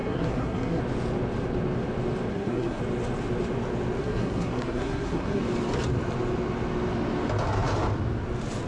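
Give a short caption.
Steady machine hum of restaurant counter equipment, with a low drone and a few fixed tones, broken by occasional knocks and clatters of handling at a sandwich counter.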